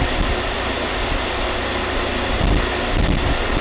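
A man taking a drag on a joint and breathing the smoke out, heard as a steady rush of breath with a few low rumbles against the microphone about two and a half to three seconds in, over a steady low background hum.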